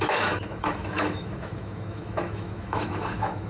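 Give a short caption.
A metal spatula clinking and scraping against a steel kadhai and its steel plate lid in scattered knocks, as rice flour is mixed into boiled water for bhakri dough.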